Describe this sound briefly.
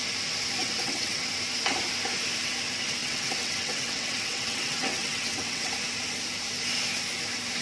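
Thinly sliced marinated beef sizzling steadily in a nonstick frying pan over a gas burner.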